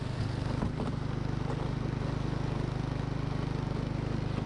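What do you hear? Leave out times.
Small engine of a homemade snowmobile-track sled running steadily under load as the sled travels over snow, holding one even pitch.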